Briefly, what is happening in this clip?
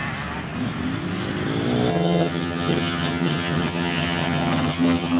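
Classic off-road motorcycles riding a dirt course, engines revving up and down again and again as the riders accelerate, shift and pass one after another.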